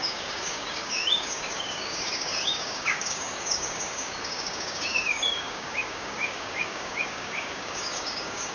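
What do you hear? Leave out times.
Steady rush of a river, with small songbirds chirping and singing throughout, including a few rapid trills.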